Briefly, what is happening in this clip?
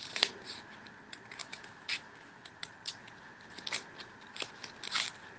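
Scissors snipping through folded paper: a faint, irregular series of short snips, a few of them louder.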